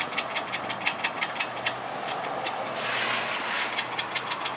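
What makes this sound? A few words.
gas igniter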